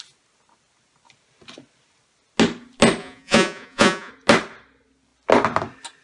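A hammer striking a metal snap-setting tool five times, about two blows a second, setting a button snap so its post turns over. A brief clatter of knocks follows near the end.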